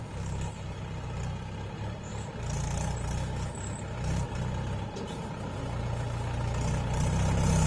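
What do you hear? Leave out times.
Tractor diesel engine running hard, its pitch rising and falling.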